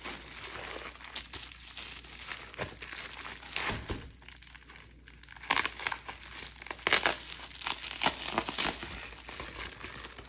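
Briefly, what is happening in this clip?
Packaging being handled and unwrapped: a cardboard mailer box opened with scattered sharp knocks and taps.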